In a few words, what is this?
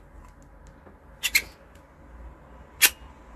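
pistol lighter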